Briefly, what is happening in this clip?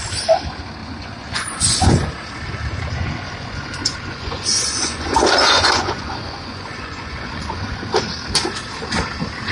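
Automated side-loader recycling truck running as its mechanical arm picks up a wheeled cart and empties it into the hopper.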